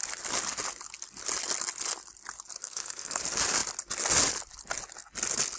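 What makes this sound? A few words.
plastic bag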